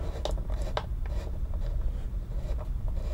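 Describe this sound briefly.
Small hand ratchet clicking in short irregular runs, with scattered clinks of tool and bolt, as the bolts of a plastic engine timing belt cover are driven in. A low steady hum runs underneath.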